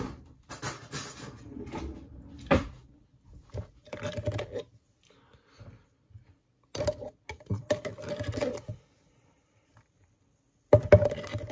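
Kitchen handling noises: rustling, scraping and clinking of utensils and food being handled while a sandwich is made, in bursts of a second or two with short pauses between.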